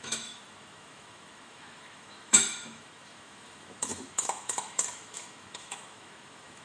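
Metal kitchenware clinking and knocking as a bowl and pan are handled: one sharp clink with a short ring about two and a half seconds in, then a quick run of lighter clinks and knocks.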